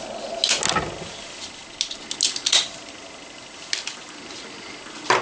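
Scattered sharp clicks and small rattles of plastic and metal robot-kit parts being handled, with the sharpest click about two and a half seconds in.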